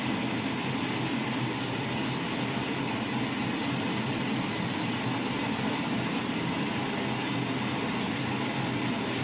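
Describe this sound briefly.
MAXIA 220 kg brush-roller washing and peeling machine running, its nylon rollers turning a load of ginger roots under the water spray: a loud, steady machine hum with an even hiss over it.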